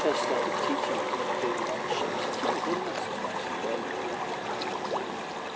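Steady watery hiss, with faint voices talking in the background.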